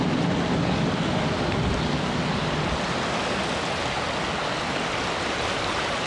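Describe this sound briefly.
Stream water rushing steadily over rocks.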